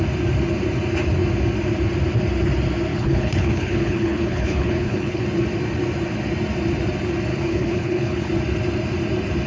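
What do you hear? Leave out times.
Steady running hum and rumble of a Toyama Light Rail TLR0600-series tram, heard from inside the car behind the driver's cab as it rolls slowly toward its stop.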